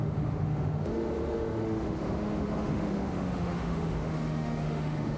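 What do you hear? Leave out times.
Outboard motor pushing a small aluminium boat at steady planing speed, with wind and water rushing past.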